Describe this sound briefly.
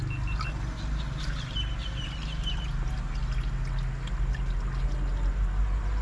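Water trickling as it is poured from a small steel cup, over a steady low rumble.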